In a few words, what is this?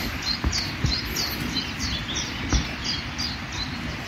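bird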